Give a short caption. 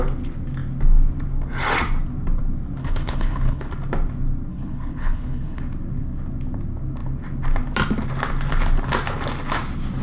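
Trading-card packs being torn open and their foil and plastic wrappers crinkled, with cards handled.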